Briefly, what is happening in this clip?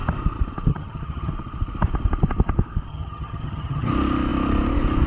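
Husqvarna FE350 four-stroke single-cylinder dirt bike engine being ridden off-road, the throttle opening into repeated revving bursts and easing off between them. Sharp clattering knocks run through it.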